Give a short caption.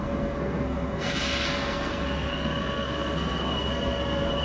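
Locomotive-hauled passenger train running slowly into a station platform, with a steady rumble.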